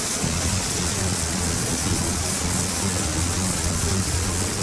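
Heavy rain pouring down in a dense, steady hiss onto a flooded street.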